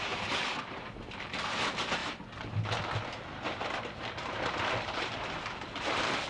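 Paper rustling and crinkling in several crackly bursts, the sound of Christmas gift wrapping being handled.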